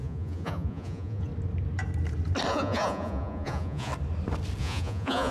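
A man coughing, a double cough about halfway through and another sharp cough near the end, over a low steady hum.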